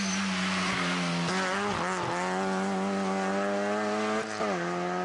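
Rally car engine held at high revs as the car passes close and pulls away on a gravel stage, with a hiss of tyres on loose gravel. About four and a half seconds in the engine note dips briefly, then climbs back, as at a gear change or lift.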